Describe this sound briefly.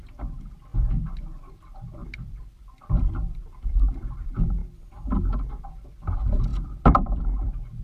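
Water slapping and sloshing against a small boat's hull in irregular surges, with a heavy low buffeting on the microphone and a few sharp knocks on the boat.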